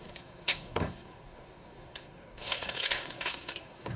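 Kitchen knife cutting and peeling the skin off a green plantain: a sharp click and a dull knock about a second in, then a second or so of scraping and rustling, and another dull knock near the end.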